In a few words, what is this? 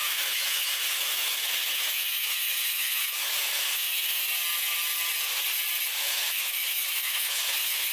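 angle grinder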